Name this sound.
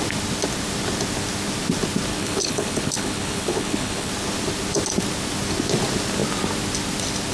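screwdriver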